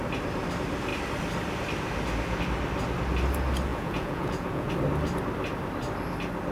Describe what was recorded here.
Bus to to Hakone-Yumoto. Recording with Olympus DM-550